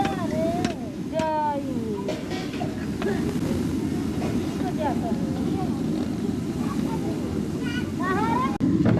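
Scattered untranscribed voices of women and children, a rising call near the start and more chatter around halfway and near the end, over a steady low rumble.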